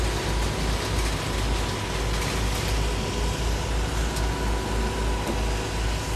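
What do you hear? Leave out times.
Electric boat lift running as it lowers a sailboat into the water.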